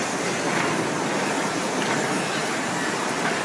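Large horizontal stator coil winding machine running, its winding head turning and drawing wire onto the coil forms: a steady mechanical whirr with a few faint ticks.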